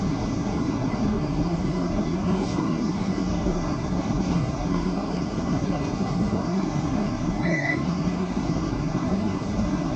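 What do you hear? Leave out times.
REMI R-8C BL benchtop centrifuge running steadily at its set speed of 4500 RPM, an even motor hum.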